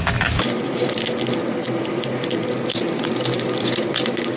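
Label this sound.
plastic packaging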